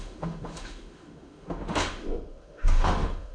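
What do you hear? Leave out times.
Knocks and clunks from the GoPro-carrying FPV cinewhoop being handled and set down on a hard floor.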